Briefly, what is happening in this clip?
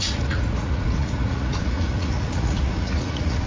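A steady low hum with a few light clicks.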